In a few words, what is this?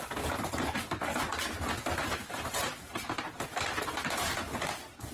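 paper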